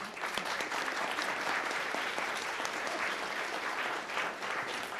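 A large seated audience applauding: a dense patter of many hands clapping that starts at once, holds steady, and begins to die away near the end.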